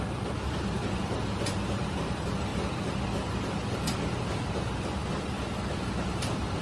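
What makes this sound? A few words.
bread machine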